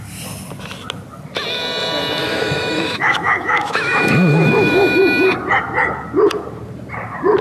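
An animal whining: two long, steady, high pitched whines, with short wavering cries between and after them.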